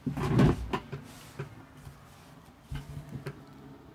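Handling noise: knocks and paper rustling as a spiral notebook and loose sheets are moved about, loudest about half a second in, followed by a few light clicks around three seconds in.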